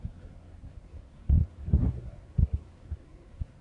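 A handful of dull, low thumps and knocks from handling, the loudest about one and a half and two seconds in, with smaller ones near the end.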